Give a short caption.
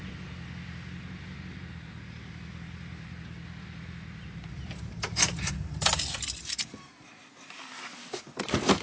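Chevrolet Silverado pickup's engine running as the truck drives and pulls up, with its low pitch shifting.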